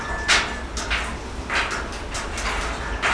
water drain action at Santralistanbul campus
playing a water drain during the new maps of time workshop